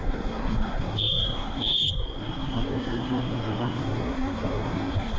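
Two short, high-pitched signal tones about two-thirds of a second apart, then a fainter steady tone, as the departure bell has just stopped and the train's doors are about to close. A Taiwan Railway electric train hums low and steadily underneath.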